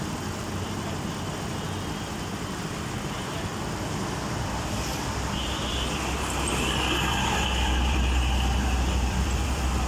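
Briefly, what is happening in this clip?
Sany SY215C crawler excavator's diesel engine running as the machine travels on its tracks.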